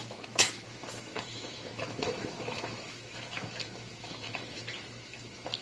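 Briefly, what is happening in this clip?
Pieces of flatbread being worked into a metal pot of broth: soft wet stirring with scattered clicks and clinks of a spoon against the pot.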